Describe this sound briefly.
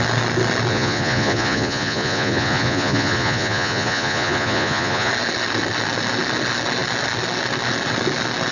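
Flux-core wire welder (Harbor Freight Chicago Electric 90-amp) arc crackling steadily and evenly while laying a continuous bead.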